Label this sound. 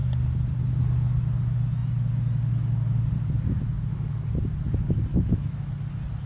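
insect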